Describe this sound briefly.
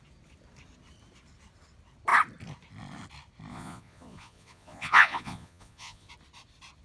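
Pomeranians barking and growling as they wrestle in play.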